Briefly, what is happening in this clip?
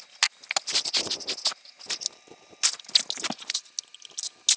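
Crescent wrenches and metal fittings clinking and scraping as the old kitchen faucet's supply-line connections are worked loose: a busy, irregular run of small metallic clicks and rattles.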